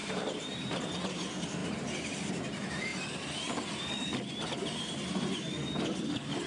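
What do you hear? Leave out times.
Radio-controlled monster trucks racing, their electric motors and gears whining up and down in pitch with the throttle over a steady hiss.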